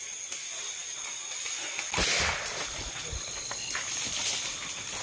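A single gunshot, a sharp crack with a short fading tail, about one and a half seconds in, over a steady high whine of night insects.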